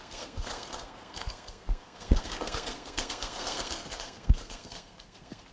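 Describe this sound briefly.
Footsteps on a hard floor amid light clicking and rattling.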